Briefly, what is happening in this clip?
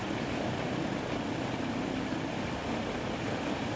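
Ilyushin Il-14T's right-hand Shvetsov ASh-82T radial piston engine running steadily with its propeller turning, on the engine's first start. The sound is loud and even, with no change in speed.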